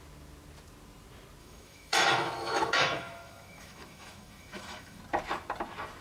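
Steel bar clamps being handled and set on a stack of wooden strips: about one and a half seconds in, a sudden loud metallic clatter and rattle, then a run of separate clicks and clanks as the clamps are slid and tightened.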